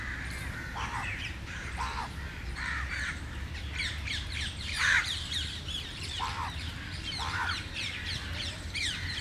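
A flock of rose-ringed parakeets calling: many short, harsh, shrill calls overlapping without a break, a few louder ones standing out, the loudest about five seconds in.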